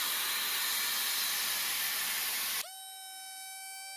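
Compressed air from an air-compressor hose hissing loudly through an inflator nozzle into an inflatable bunker's valve, cutting off abruptly about three seconds in. A steady high tone with overtones follows at a lower level.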